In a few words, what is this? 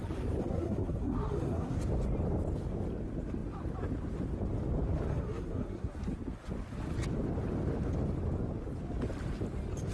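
wind and waves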